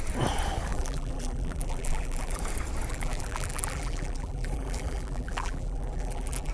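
Rustling and handling noise against a chest-mounted camera's microphone, with scattered clicks over a steady low rumble, while a small bass is landed.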